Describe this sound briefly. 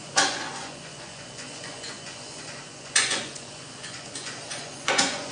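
Wiring connector plugs being pushed back onto an espresso machine's main circuit board: a scatter of small clicks and knocks as plugs seat and wires are handled.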